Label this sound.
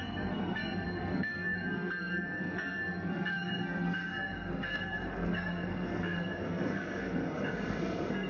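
freight train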